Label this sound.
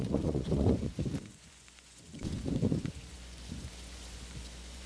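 wind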